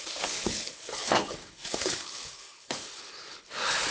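Cardboard box and packaging being handled as parts of a baby bath set are pulled out: a few sharp knocks of parts against the box, then a steadier rustle near the end.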